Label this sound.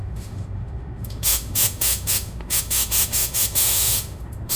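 cooking spray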